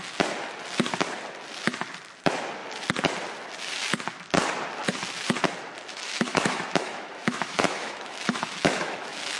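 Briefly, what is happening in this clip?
Fireworks grand finale: many sharp bangs of shells bursting overhead in quick, irregular succession, with a dense crackle and hiss of glittering stars between them.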